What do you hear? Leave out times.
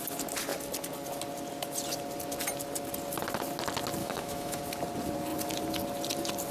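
Camp cot's metal frame being folded.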